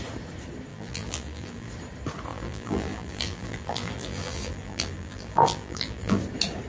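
Eating by hand at close range: chewing, wet mouth smacks and fingers squishing rice on the plate, with scattered small clicks. A sharper click comes about five and a half seconds in.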